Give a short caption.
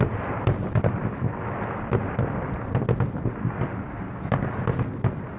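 Aerial firework shells from an Isogai Enka display bursting in rapid barrage.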